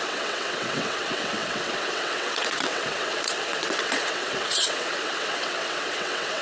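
A handful of sharp plastic clicks and taps, about two and a half to four and a half seconds in, from handling a plastic makeup mirror and a makeup pencil, over a steady background hiss.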